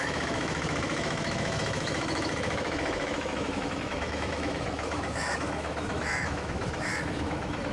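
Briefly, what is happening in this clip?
Birds calling outdoors.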